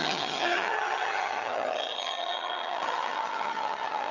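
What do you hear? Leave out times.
Volleyball rally: the ball struck several times with sharp knocks.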